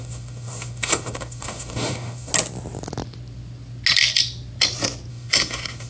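Small plastic toys being handled: scattered light clicks and taps of plastic on plastic as a pink plastic toy box and its contents are moved, with a quick cluster of sharper clicks about four seconds in.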